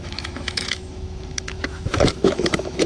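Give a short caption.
Clear plastic tackle box being handled.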